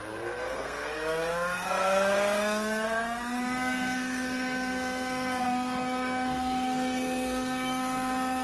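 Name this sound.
robot vacuum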